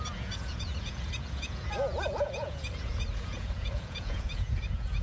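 Dog yelping, a short burst of yips about two seconds in, from the pack holding a nilgai in the river, over a steady low rumble and a run of faint high chirps.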